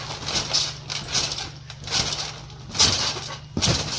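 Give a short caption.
Repeated thuds of children bouncing and landing on a trampoline mat, several irregularly spaced impacts over a rustling background.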